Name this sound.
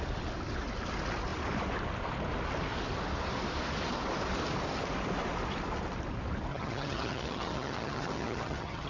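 rushing water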